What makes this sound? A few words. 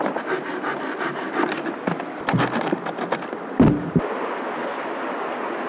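wooden poles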